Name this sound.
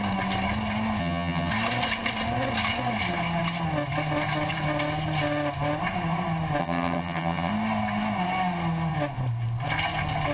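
car engine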